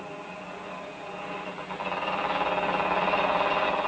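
Small motorcycle engine running steadily with a fast, even pulse, getting louder over the last two seconds as the bike rides out past.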